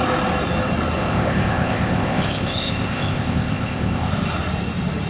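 Steady low drone of distant engine noise under even outdoor background hiss, with a faint high steady whine and a few small clicks and short chirps.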